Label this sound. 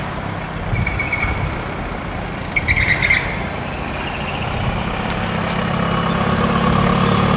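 engine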